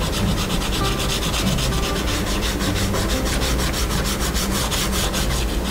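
Dark red crayon scribbling back and forth on sketchbook paper, rubbing quickly in fast, even strokes as it fills in a shape.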